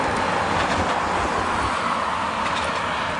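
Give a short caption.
Tractor and large square baler at work in the field.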